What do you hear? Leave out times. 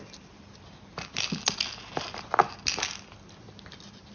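A teething Maltese puppy chewing and gnawing a knitted plush elephant toy: faint, scattered clicks and rustles.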